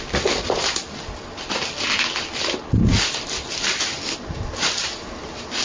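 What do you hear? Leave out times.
Plastic packaging and bubble wrap crinkling and rustling as they are handled and cut open with scissors.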